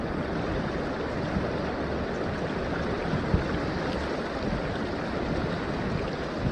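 Fast-flowing creek water rushing past close to the surface: a steady, even rush with a few brief low bumps, the strongest about halfway through.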